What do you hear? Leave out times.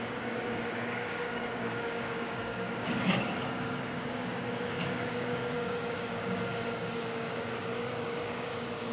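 Massey Ferguson 375 tractor's diesel engine running steadily under load while driving the excavator arm's hydraulics, with a steady whine over the engine drone.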